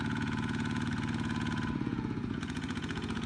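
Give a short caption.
Two-wheel walking tractor's single-cylinder diesel engine chugging slowly.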